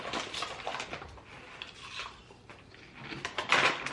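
Hand-cooked crisps and their packet crackling and crunching as they are eaten: a run of small crackles, with a louder, longer crinkle shortly before the end.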